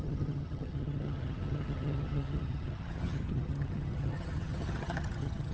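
Steady wind rush on the microphone of a moving motorcycle, with the motorcycle running underneath.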